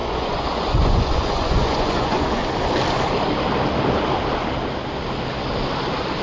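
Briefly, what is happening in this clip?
Small waves washing against shoreline rocks, the hiss rising and falling in slow swells, with wind buffeting the microphone in a couple of low bumps.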